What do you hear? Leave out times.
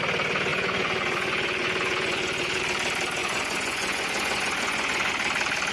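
Tractor's diesel engine idling steadily.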